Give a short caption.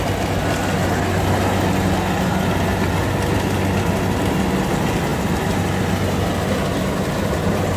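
Kubota DC-70 crawler rice combine harvester, its diesel engine and machinery running steadily as it drives into the rice and cuts.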